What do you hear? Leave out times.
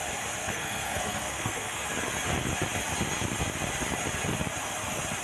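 Sawmill saw running steadily and cutting through red meranti timber as the beam is fed along the roller table, with a steady whine over the noise of the cut.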